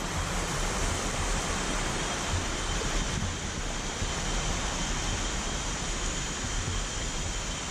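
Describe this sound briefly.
Steady rush of a shallow mountain stream running over rocks and small cascades, with an uneven low rumble underneath.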